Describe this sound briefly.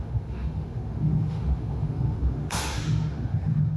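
Aikido technique being performed.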